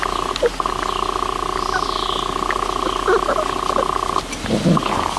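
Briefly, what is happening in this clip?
A steady droning hum of several even tones runs under everything, broken by a few short gaps.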